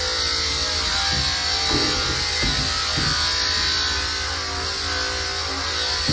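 Electric dog-grooming clippers with a comb guard running steadily as they trim a cockapoo's curly coat, a constant motor buzz with a high whine. A few short soft thuds in between.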